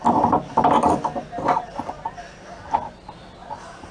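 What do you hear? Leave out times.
Chrome cover of a kitchen wall tap being screwed back on by hand: a run of small metallic clicks and scrapes from the threads, with a few louder knocks.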